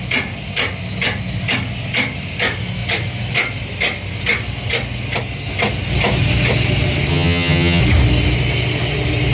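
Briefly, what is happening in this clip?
Backyard roller coaster climbing its lift hill.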